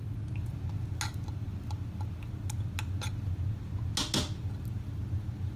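Silicone spatula scraping mayonnaise out of a glass measuring cup, giving light clicks and scrapes, with two sharp knocks close together about four seconds in, over a low steady hum.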